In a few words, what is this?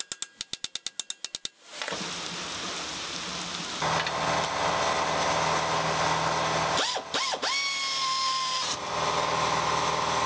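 ratchet wrench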